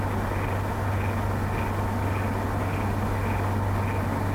Sound effects > Objects / House appliances
A fan running, both in low and high speeds
air, air-conditioning, ac, appliance